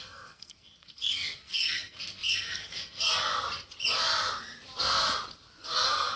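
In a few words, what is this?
crow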